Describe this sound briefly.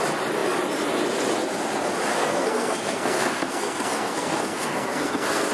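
Freight train of autorack cars rolling past close by: steady rumble and rattle of steel wheels on rail, with clicks over the rail joints.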